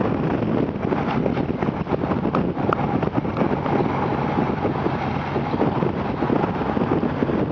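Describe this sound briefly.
Chevrolet Camaro's engine running steadily as the car drives off, its note fading as it moves away.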